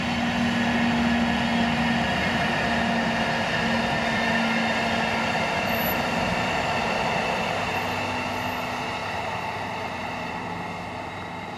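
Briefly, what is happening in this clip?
An electric locomotive hauling a rake of new E131-series electric train cars passes by: a steady rumble of wheels on rails with a low hum.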